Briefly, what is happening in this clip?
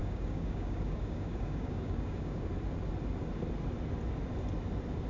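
Steady rushing flight-deck noise of a Boeing 737-800 in flight on approach.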